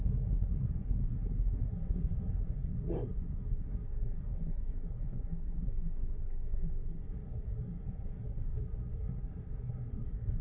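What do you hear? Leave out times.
Car driving at low speed, heard from inside the cabin.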